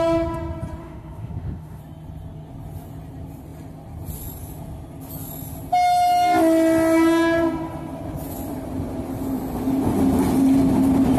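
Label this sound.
train horn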